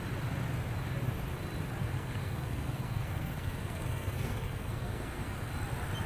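Street traffic: cars and motorbikes driving past, a steady rumble without breaks.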